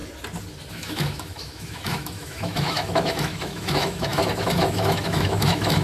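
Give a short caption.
Elna portable embroidery machine stitching. It starts with scattered clicks.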